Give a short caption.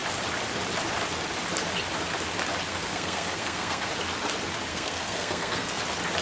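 Steady rain falling, an even hiss with scattered individual drops ticking close by.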